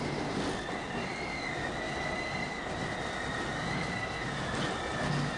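R32 subway car running along the track, heard from inside the car: a steady rumble of wheels on rail, with a high wheel squeal that sets in about a second in and fades near the end.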